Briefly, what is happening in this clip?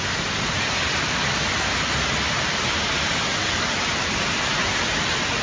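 Rain falling steadily in a storm downpour, an even hiss throughout.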